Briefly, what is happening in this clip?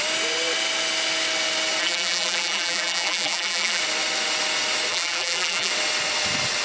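A single sharp hammer tap on a centre punch.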